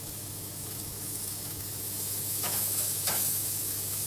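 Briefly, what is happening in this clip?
Swordfish steaks sizzling on a hot gas barbecue grill: a steady hiss with scattered small crackles over a low steady hum.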